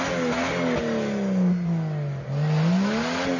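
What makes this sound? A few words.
car engine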